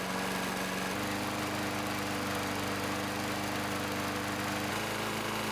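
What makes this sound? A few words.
lawn mower engine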